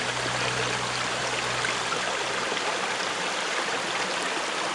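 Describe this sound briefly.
Stream flowing, a steady, even rush of running water.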